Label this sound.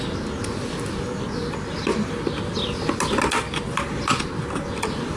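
plastic packaging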